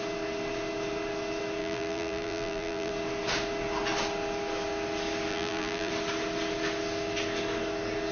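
Steady electric hum of a small machine, holding the same pitch throughout, with two light clicks a little past the middle; the hum stops right at the end.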